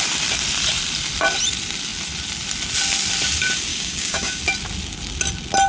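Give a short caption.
Hot oil still sizzling in a frying pan, the hiss slowly fading, while a metal fork scrapes an olive, tomato and basil topping out of the pan.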